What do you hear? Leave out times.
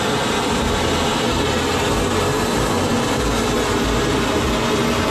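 Hand-held LPG burner torch, fed by hose from a gas tank, burning steadily as it singes the hair off a hanging goat carcass.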